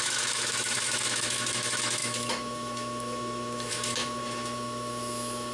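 Sewing machine stitching twist cord trim onto a pillow cover: a fast, even run of needle strokes for about three seconds that tapers off and stops. A steady low hum continues after, with a couple of light clicks.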